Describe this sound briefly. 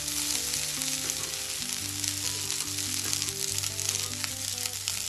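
Crushed garlic and dried red chillies sizzling in hot mustard oil in a wok, with a few sharp spatula clicks.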